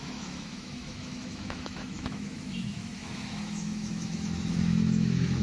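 A motor vehicle's engine running nearby and growing steadily louder as it draws closer. A few sharp clicks come about two seconds in.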